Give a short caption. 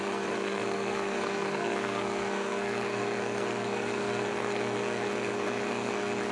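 Gyroplane's engine and propeller running at a steady, even drone in level flight, heard on board the aircraft.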